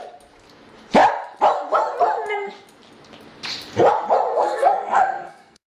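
A dog barking and yipping: a couple of sharp barks about one to one and a half seconds in, a short whine after them, then a quick run of barks near the end that cuts off abruptly.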